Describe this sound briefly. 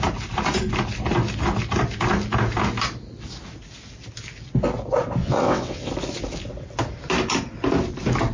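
Screwdriver backing the motherboard screws out of a desktop PC's steel case: a run of light metal clicks and scrapes.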